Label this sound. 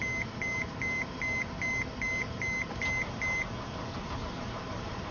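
diesel engine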